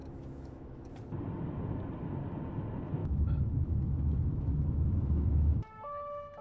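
Car road and engine noise heard from inside the cabin: a deep, steady rumble that grows louder about a second in and again around three seconds. Near the end it cuts off suddenly and an emergency vehicle's two-tone siren takes over.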